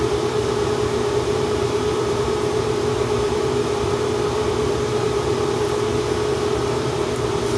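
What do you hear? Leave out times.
Steady electrical hum with a buzzing pitch that does not change.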